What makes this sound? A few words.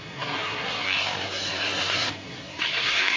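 buffing wheel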